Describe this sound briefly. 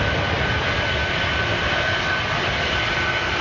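Twin-engine Airbus A330 jet airliner spooling up for takeoff.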